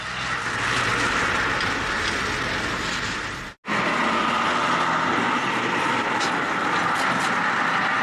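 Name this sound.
fire engine siren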